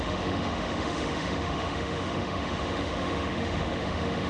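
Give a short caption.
Small car's engine running steadily while driving, a constant even drone with no change in pitch.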